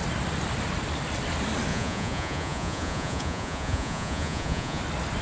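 Steady high insect chirring over a low rumble, with no distinct events.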